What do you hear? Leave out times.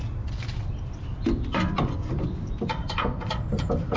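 Irregular clinks, clicks and knocks of hand tools and metal parts being handled during exhaust work under a car.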